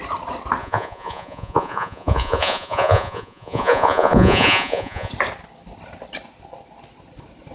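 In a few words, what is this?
book pages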